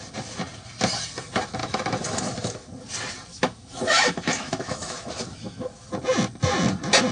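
Irregular rubbing and scraping with scattered knocks as a large, heavy polystone statue is manhandled and worked into place.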